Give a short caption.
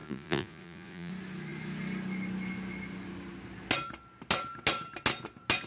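Hammer blows on the steel shell of a refrigerator hermetic compressor along its freshly cut seam, knocking the lid loose; each strike rings metallically.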